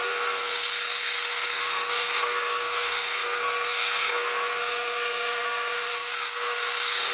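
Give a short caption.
Belt grinder running steadily while a forged steel knife blank is ground against the belt in repeated passes. A gritty grinding hiss comes and goes with each pass, and the motor's whine dips in pitch briefly each time the steel bears on the belt.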